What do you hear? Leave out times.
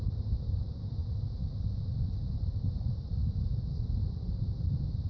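Steady low wind rumble on the microphone.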